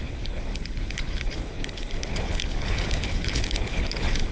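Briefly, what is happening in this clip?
Dog scooter rolling over a muddy dirt trail behind two running dogs, heard through a camera mounted on the scooter: a constant low rumble from the tyres and frame, with many scattered sharp ticks and rattles.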